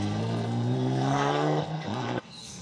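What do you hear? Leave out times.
Rally car engine accelerating hard out of a gravel corner.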